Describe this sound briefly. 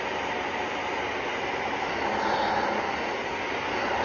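BISSELL ProHeat 2X Revolution upright carpet cleaner running on a rug: the steady whir of its suction motor and brush roll.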